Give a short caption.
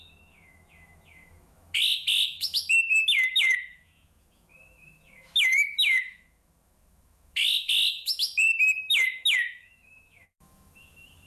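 Orange-headed thrush singing.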